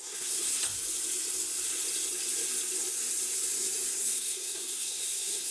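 Kitchen tap turned on and running steadily, filling a kettle for tea.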